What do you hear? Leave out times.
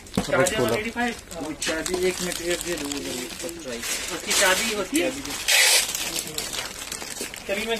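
Mostly people talking.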